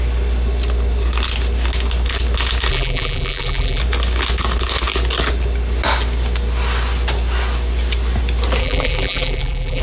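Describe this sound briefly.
A small plastic topping packet being torn open and crinkled.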